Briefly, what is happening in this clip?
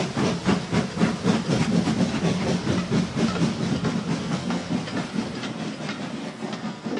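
Two steam locomotives working a train past at close range: L&YR 0-6-0 No. 52322 leading and LMS 'Crab' 2-6-0 No. 13065 behind, both blasting out sharp exhaust beats that come faster and faster.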